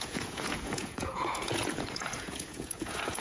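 Handling noise from working an ice-fishing tip-up and its line at a hole in the snow: scattered light clicks and rustles of gloves, clothing and snow. A louder crunching scrape comes about three seconds in.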